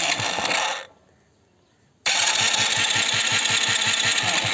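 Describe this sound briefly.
Hero Splendor iSmart's electric starter cranking the single-cylinder engine in two bursts.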